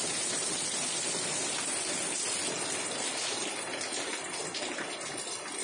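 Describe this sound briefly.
Heavy rain that eases off.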